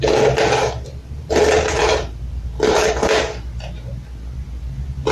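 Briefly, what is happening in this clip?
Kitchen knife cutting a raw white onion into small dice on a plastic cutting board: about nine separate crisp cuts at irregular intervals, each a short crunch through the onion ending on the board.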